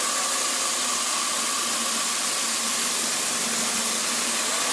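Steady machine-shop background noise: a loud, even hiss with a faint steady tone running through it.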